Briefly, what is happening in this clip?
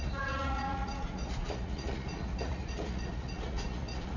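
Container freight train cars rolling past: a steady rumble with wheels clicking over the rail joints.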